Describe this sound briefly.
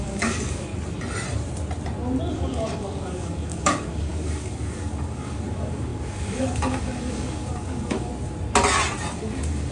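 Knife blade scraping and sliding across a hot steel griddle under a toasted sandwich, over a steady sizzle of the toast frying.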